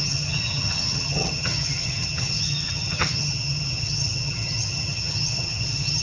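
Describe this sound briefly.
Insects trilling steadily in high, unbroken tones.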